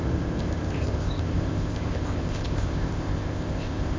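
Steady low rumble of a moving tour bus heard from inside the cabin, engine and road noise together, with a few faint light ticks and rattles.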